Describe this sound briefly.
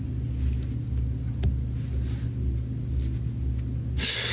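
A steady low hum.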